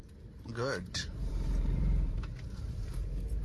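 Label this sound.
car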